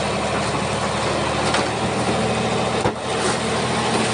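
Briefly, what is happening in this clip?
Small Komatsu crawler bulldozer's diesel engine running steadily while working dirt, its note dipping briefly a few times.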